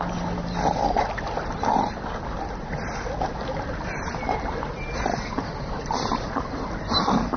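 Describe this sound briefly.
A dog swimming in a pond, its paddling making soft, irregular splashes and lapping water.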